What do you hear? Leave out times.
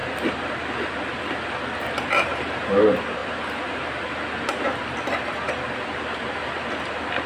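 Sparse, faint clicks and crunches of someone eating rice with crunchy tortilla chips from a spoon, over a steady background hiss.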